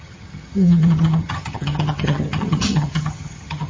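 Typing on a computer keyboard: a quick, uneven run of key clicks that starts about a second in. Just before the clicks begin there is a short, steady hum.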